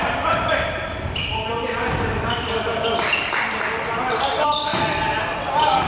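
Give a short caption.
A basketball being dribbled on a hardwood gym floor, with players' voices calling out, echoing in a large hall.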